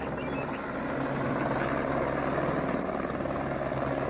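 Light helicopter hovering low, its rotor and engine running with a steady, even drone.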